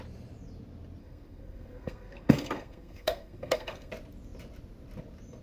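Hard plastic clicks and knocks as a Toyota Yaris fuel pump module's parts are handled and the new pump is worked into its plastic housing: one sharper knock about two and a half seconds in, with a few lighter clicks around it.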